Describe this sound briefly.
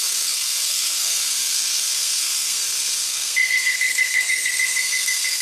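Percussion ensemble playing a soundscape piece.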